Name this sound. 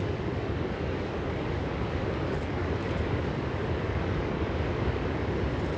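ocean surf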